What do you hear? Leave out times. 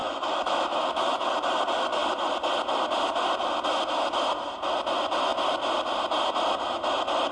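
Home-built ghost-hunting spirit box putting out a steady hiss of radio static.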